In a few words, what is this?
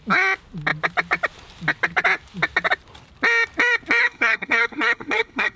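duck call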